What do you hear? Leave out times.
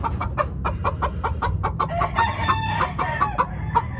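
Gamefowl chickens clucking in rapid short calls.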